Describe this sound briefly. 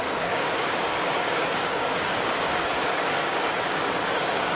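Steady loud rushing roar inside a Boeing 737-800 cockpit on the landing rollout just after touchdown: engine and airflow noise as the jet decelerates down the runway, an even noise without any distinct tone.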